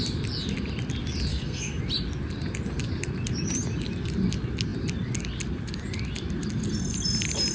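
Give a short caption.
Birds singing outdoors over a steady low rumble.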